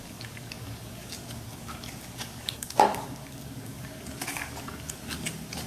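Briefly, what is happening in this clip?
Yellow glitter slime being squeezed, pressed and kneaded by hand, giving off rapid wet clicks and pops.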